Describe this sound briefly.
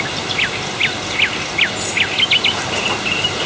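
Small birds giving short chirps over a reedy swamp.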